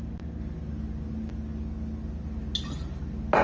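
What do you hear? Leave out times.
Bar tools handled on a kitchen counter: a glass liquor bottle and a metal jigger.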